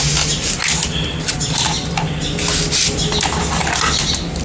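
Irregular clicks and light knocks, about a dozen, with the loudest about four seconds in, over a steady low hum.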